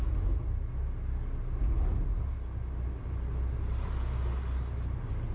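A 60-foot motor yacht's twin engines running at low speed with a steady low drone, as the boat is pivoted in its slip with the joystick, one engine ahead and one astern. A brief rushing hiss rises over it about three and a half seconds in.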